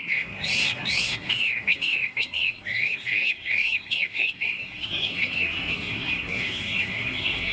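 Caged songbirds singing: a run of loud, looping whistled notes, about two a second, gives way about halfway through to denser, busier twittering.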